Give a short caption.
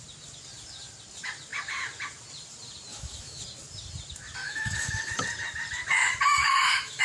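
Junglefowl decoy roosters crowing repeatedly.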